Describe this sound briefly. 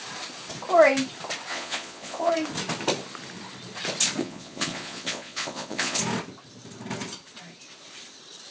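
Dogs playing with toys on a wooden floor: scuffling, rustling and knocks, with a few short falling dog vocalisations.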